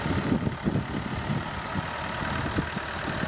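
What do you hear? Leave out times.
Case 930 Comfort King tractor engine idling.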